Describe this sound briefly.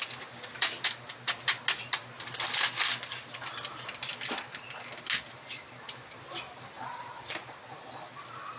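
Dry kindling sticks being handled and snapped while a small wood fire is lit on an open hearth: irregular sharp clicks and cracks, with a few brief scraping rushes, about three in all. Small birds chirp faintly in the background.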